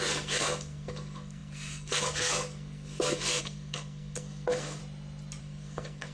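Chef's knife trimming skin and fat from raw chicken leg quarters on a wooden cutting board: a few short scraping strokes of the blade against the board, then several sharp taps, over a low steady hum.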